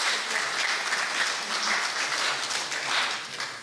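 Audience applauding, a dense patter of many hands clapping that dies away near the end.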